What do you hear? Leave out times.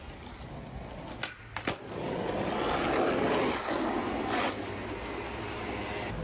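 Skateboard wheels rolling on asphalt with a steady rumble, broken by sharp clacks of the board hitting the ground.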